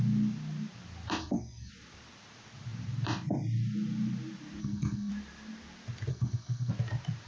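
Two sharp computer mouse clicks about two seconds apart, each a press followed by a softer release. Near the end comes a quick run of light keyboard keystrokes as an address is typed.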